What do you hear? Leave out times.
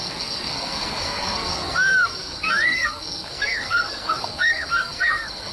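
African fish eagles calling.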